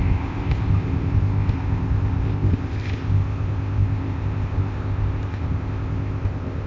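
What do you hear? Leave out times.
Steady engine and road rumble of a moving vehicle, heard from inside its cabin while it drives along a paved road. The engine note shifts a little at times.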